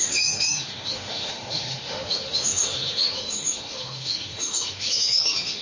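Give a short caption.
A flock of society finches, adults and young, chirping and twittering continuously in a flight cage, with many short high calls over a steady chatter.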